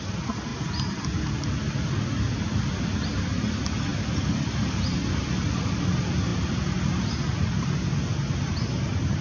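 Steady outdoor background noise with a low rumble, and a short high chirp repeating about every two seconds.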